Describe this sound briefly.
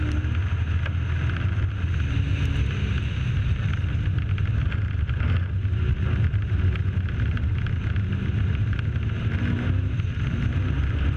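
A race truck's engine running hard at racing speed, heard from onboard, under a steady rushing noise.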